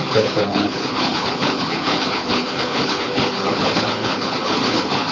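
Steady background hiss, with a brief murmur of a voice about half a second in.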